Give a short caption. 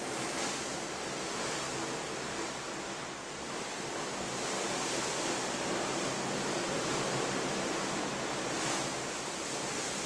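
Waves breaking off the bow of a large cruise ship under way.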